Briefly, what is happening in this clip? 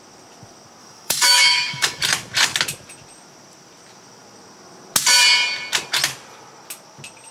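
Four suppressed shots from a Ruger American Ranch bolt-action rifle in 300 AAC Blackout, firing subsonic 220-grain ammunition through a Tactical Solutions Karma suppressor. Each short crack runs straight into the loud ringing clang of the bullet hitting a steel target. A few metallic clicks follow each shot as the bolt is worked.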